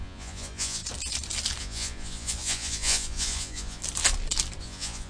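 Foil wrapper of a Panini Select basketball card pack torn open and crinkled by hand, in a run of irregular rustles that are loudest a little past halfway and again near the end.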